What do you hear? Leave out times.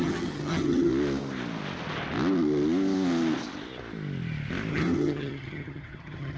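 Honda CRF450RX's single-cylinder four-stroke engine revving hard and backing off over and over as the throttle is worked around a motocross track.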